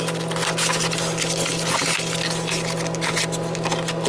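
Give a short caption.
Irregular clicks and scrapes of a steel trowel and hands working thinset mortar and pressing waterproofing membrane into a shower corner, over a steady low hum.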